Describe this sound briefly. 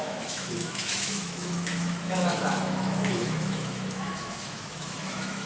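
Water running from wall-mounted ablution taps and splashing as someone washes under the tap.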